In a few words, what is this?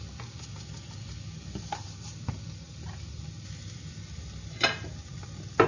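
frying pan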